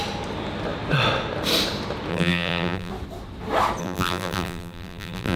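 A few short breathy puffs, then a black hard-shell suitcase being handled, with two sharp clicks near the end.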